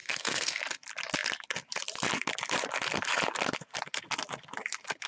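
Foil wrapper of a football trading-card pack crinkling and tearing as it is opened, a dense run of crackles that thins out near the end, along with cards being handled.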